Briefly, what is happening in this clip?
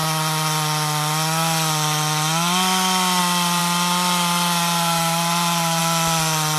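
Ported Solo 636 two-stroke chainsaw with 3/8 chain running at high revs while cutting through a log. Its pitch holds steady but dips briefly several times as the chain bites into the wood.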